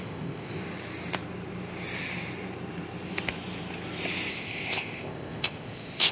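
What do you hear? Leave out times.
Plastic DVD box-set packaging being handled: several sharp clicks and short crinkly rustles as the discs in their plastic trays are touched and the fold-out pages are turned, over a steady low hum.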